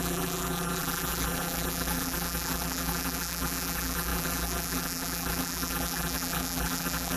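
Generac MegaForce 6500 portable generator's engine running steadily under a 5,000-watt load, holding an even, unchanging speed.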